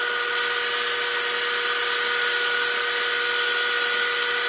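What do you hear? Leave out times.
Wood lathe running with steady tones.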